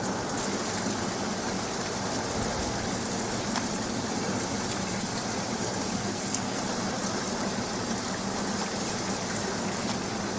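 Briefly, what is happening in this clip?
Steady, even rush of running river water flowing among ice, with no breaks or distinct splashes.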